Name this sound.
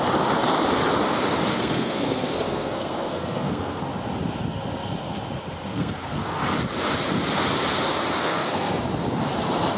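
surf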